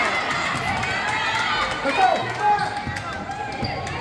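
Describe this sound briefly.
Basketball bouncing on a gym's hardwood court during game play, with players' and spectators' voices and shouts echoing through the hall.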